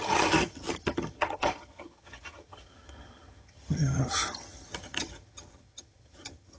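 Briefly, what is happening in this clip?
Small metal parts of a dismantled rope clutch being handled: the steel through-pins sliding out of the clutch's alloy side plates and being laid down, giving scattered clicks and taps with a couple of short scrapes.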